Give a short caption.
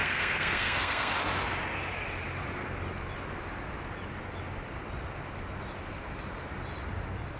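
Steady low drone of a large ship's engine, heard across open water.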